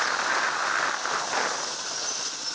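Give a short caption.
Motorcycle running, heard with wind and road noise, with a few sharp knocks.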